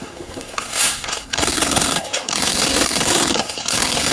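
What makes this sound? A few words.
airsoft gun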